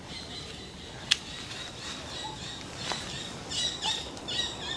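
Small birds chirping in quick high bursts, busiest in the last couple of seconds, over a faint outdoor background. A single sharp click a little over a second in, and a fainter one about three seconds in.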